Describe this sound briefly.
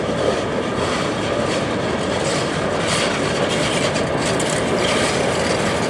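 A long freight train of open wagons rolling steadily past.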